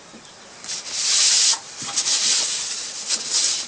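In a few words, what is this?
paper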